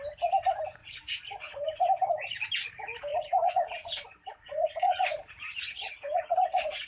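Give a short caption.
Laughing dove cooing.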